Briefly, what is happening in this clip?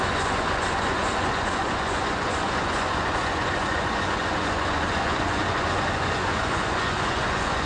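Steady rumble of a heavy truck engine running, mixed into a dense, unchanging din.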